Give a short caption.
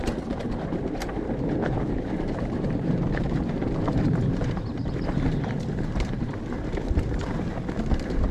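Enduro mountain bike rolling down loose, rocky dirt singletrack.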